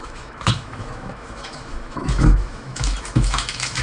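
Hockey cards and foil card packs being handled and set down on a table: a few light clicks and taps, the loudest a dull thump about two and a half seconds in, followed by a brief rustle.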